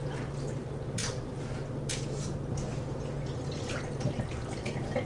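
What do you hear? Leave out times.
Water dripping in a stainless-steel sink while wet beef tripe is handled in a metal bowl.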